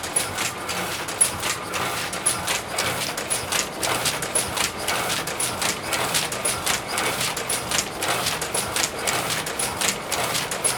Sound effects > Other mechanisms, engines, machines
PERCUSIVA - IMPRENTA EN GALERiA CENTRO - LIMA - PERU
A printing machine in a percussion pattern. Recorded with a Tascam DR 40.